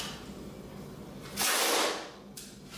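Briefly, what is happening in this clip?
Masking tape pulled off the roll in several ripping pulls and pressed along the seam between cork underlayment boards.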